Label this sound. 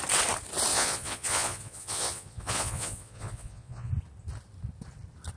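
footsteps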